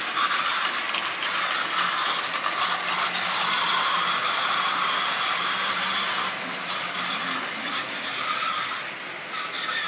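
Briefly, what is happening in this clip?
Model trains running on sectional track: a steady whirr and squeal of small metal wheels and a locomotive's electric motor as a long train of vans and hopper wagons passes.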